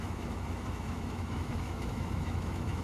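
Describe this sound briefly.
Mahindra 475 DI tractor's four-cylinder diesel engine running steadily under load, driving a paddy thresher as rice straw is fed through it; a constant mechanical drone.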